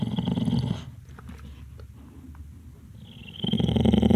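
Small dog snoring in its sleep: a low, rattling snore that stops about a second in and, after a pause of about two and a half seconds, starts again near the end.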